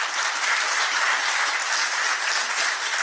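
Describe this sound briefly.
Audience applauding: many people clapping steadily.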